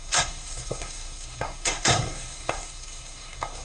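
Steady hiss and crackle of an old 1940s radio transcription recording, with a sharp click just after the start, the loudest sound, and a few fainter knocks and clicks, the largest about two seconds in.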